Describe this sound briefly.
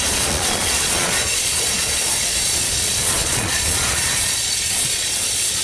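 Loaded coal hopper cars of a freight train rolling past: a steady rumble of steel wheels on rail, with a few clacks and a high-pitched wheel hiss and squeal over the top.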